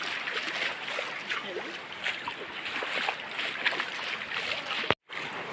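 Steady rushing of a shallow stream flowing over rocks, broken by a brief complete dropout about five seconds in.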